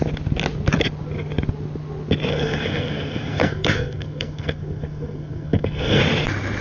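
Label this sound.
kinetic sand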